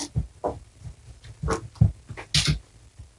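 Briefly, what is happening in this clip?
Kittens scampering and playing on a rug: faint, irregular soft taps, scratches and scuffs of paws and toys.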